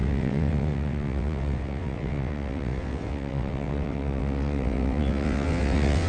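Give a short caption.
Road traffic: vehicle engines passing with a steady hum.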